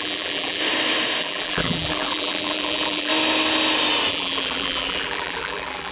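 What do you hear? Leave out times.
Foredom flexible-shaft rotary grinder running with a steady whine, grinding oil-relief notches into the cone of a steel Muncie third-speed gear, with short harsher spells of scraping as the bit bites.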